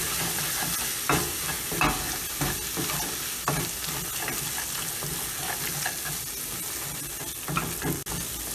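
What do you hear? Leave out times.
Tomato and onion masala sizzling in a stainless steel pan as it is stirred, with frequent sharp clicks of the spoon striking the pan.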